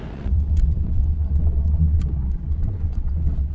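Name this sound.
car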